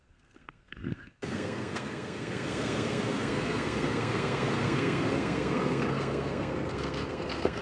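A motorboat under way at speed: a steady engine hum under a loud rush of wind and water. It cuts in suddenly about one and a half seconds in and stops just before the end.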